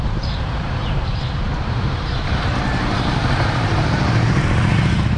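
Toyota RAV4 driving slowly through town streets: steady engine hum and tyre noise. A rush of noise swells about two and a half seconds in and eases off shortly before the end.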